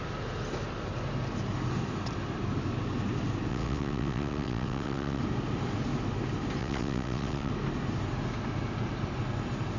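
Cabin sound of a diesel multiple unit under way: a steady low drone from the diesel engine, with wheel and rail noise and a few sharp clicks.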